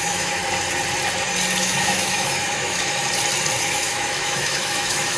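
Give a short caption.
Bathroom tap running steadily into a washbasin while a person splashes water on their face.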